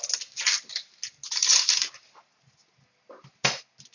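A trading-card pack wrapper crinkling and cards being handled in short rustling bursts, then two sharp clicks near the end as cards are set down on a glass counter.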